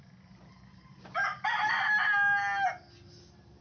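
A rooster crows once, starting about a second in and lasting about a second and a half, over a steady high chirring of crickets.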